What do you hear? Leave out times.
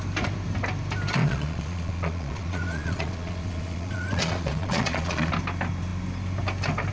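JCB backhoe loader's diesel engine running steadily while the backhoe bucket digs, with repeated clattering and scraping of soil and stones. Short chirps recur throughout.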